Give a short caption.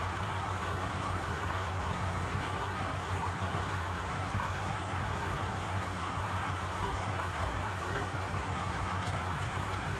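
Heavy diesel truck engine idling steadily.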